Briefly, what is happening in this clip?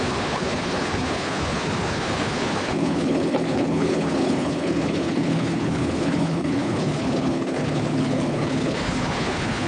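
A ferry's engines running steadily, heard from on board over a rush of water and wind noise.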